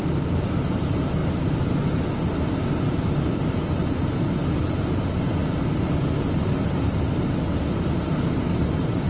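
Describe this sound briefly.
Steady low rumble of a car in slow queued traffic, heard from inside the cabin.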